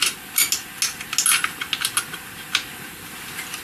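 A quick, irregular run of small clicks and taps, crowded in the first two seconds and thinning out after, as fingers handle the opened instrument's metal frame and plastic board connector.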